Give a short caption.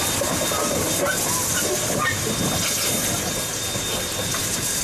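Steam locomotive close by, hissing steam loudly throughout.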